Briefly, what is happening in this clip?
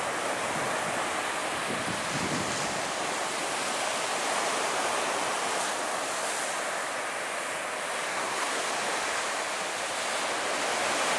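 Surf washing on the beach with wind buffeting the microphone.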